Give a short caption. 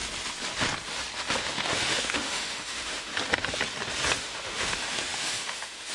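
Plastic trash bags and paper store flyers rustling and crinkling as hands dig through them: a steady run of rustling with frequent sharp crackles.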